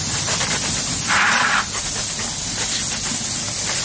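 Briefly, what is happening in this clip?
Garden hose spraying water onto a clump of hornwort held over a bucket.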